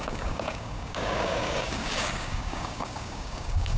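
A firecracker's fuse being lit: a sharp click about a second in, then about a second of hissing as the fuse catches, with light footsteps on concrete as the lighter moves away. No bang yet.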